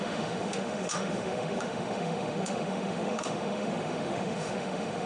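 Bluetti EB70S portable power station's cooling fan running steadily while it charges from the wall, with a few sharp light clicks in the first few seconds.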